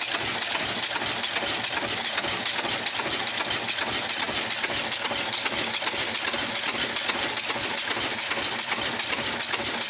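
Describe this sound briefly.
Old horizontal stationary diesel engine with a heavy flywheel, running steadily with an even, regular beat.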